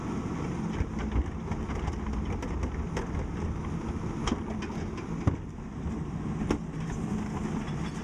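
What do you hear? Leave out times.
Rear-load garbage truck's engine running steadily under load while its hydraulic cart tippers lift and empty wheeled carts into the hopper.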